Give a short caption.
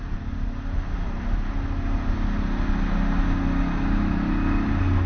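New Flyer C40LF compressed-natural-gas city bus passing close, its engine running and its tyres hissing on wet pavement.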